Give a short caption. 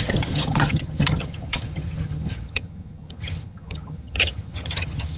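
Knocks and clatter of a gaffed wahoo and a gaff being brought down onto a plastic fishing kayak's deck.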